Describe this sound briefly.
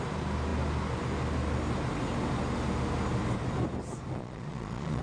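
Diesel passenger train idling: a steady low engine hum that holds throughout.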